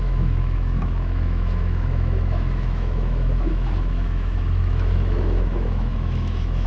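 Boat's outboard motor running steadily at slow trolling speed, a constant low hum.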